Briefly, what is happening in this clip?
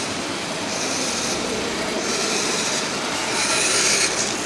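Small toy robot's geared motors whirring steadily as it drives its wheels along a line on a paper mat.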